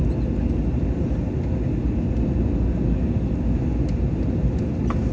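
Steady cabin noise inside an Airbus A320neo during its descent: a constant engine and airflow rumble, with a faint steady hum.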